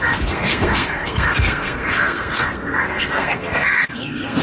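Crows cawing among scattered soft scuffs of bare feet on a concrete floor; the sound breaks off abruptly about four seconds in.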